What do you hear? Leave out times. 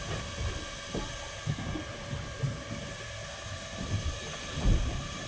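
Steady hum and low rumble on a small fishing boat at sea.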